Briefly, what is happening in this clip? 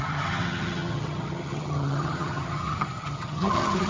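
Ford Falcon Pursuit 250 ute's V8 driven hard, its engine pitch climbing under acceleration and dropping at each gear change or lift, several times over.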